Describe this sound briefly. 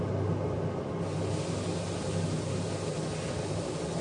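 Steady low hum of a running induction hob.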